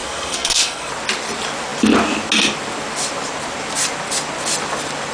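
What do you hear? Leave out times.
Handling noise of thin cedar frame strips and small tools on a metal jig: scattered light clicks and taps of wood against wood and metal.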